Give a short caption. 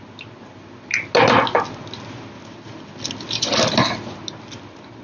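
Plastic bag strips crinkling and rustling in three short bursts as they are handled.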